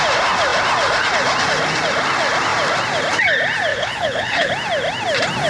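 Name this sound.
siren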